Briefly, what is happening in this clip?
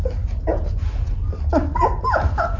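Two-week-old Shepsky puppies whimpering and squeaking in short, high calls.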